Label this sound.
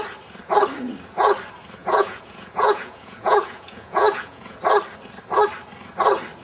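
dog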